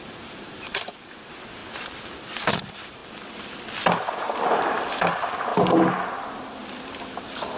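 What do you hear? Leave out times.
Sling blade chopping into the old dock's wet wooden boards: about five sharp whacks at irregular intervals, with a longer pause before the last, and some brief creaking of the wood after the fourth.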